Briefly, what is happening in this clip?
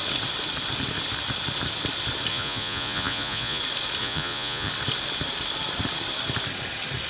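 Enamel kettle at the boil on a small stove, steam hissing from its spout, with faint small ticks underneath.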